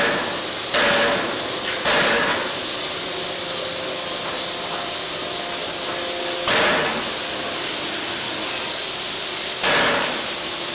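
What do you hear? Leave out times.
Electro-hydraulic forging hammer striking a red-hot workpiece with heavy blows.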